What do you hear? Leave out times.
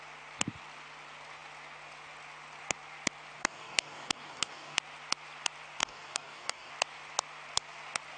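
Audience applauding steadily.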